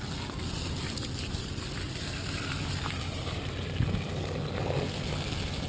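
Steady hiss of a garden hose spraying water onto plants, under a low rumble of wind and handling on the microphone. One short knock about four seconds in.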